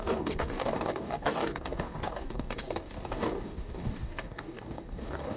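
Footsteps crunching and knocking on snow-dusted new river ice at a walking pace, with short irregular crunches about two or three a second.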